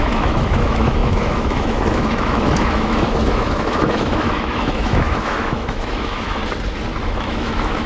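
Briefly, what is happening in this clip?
Wind rushing over the microphone of a moving mountain bike, with a steady low rumble and the tyres rolling on gravel.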